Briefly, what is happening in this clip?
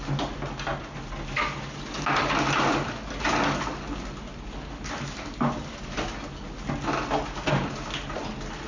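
Rats scrabbling and scurrying over a wire-mesh lid, a glass tank and a wooden ramp: irregular clicks, taps and scratching, with a few longer bursts of scrabbling.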